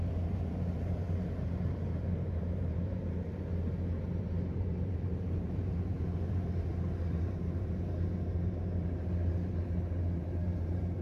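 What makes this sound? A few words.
combine harvester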